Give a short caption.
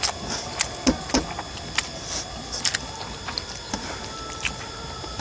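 Fingers mixing rice on a steel plate.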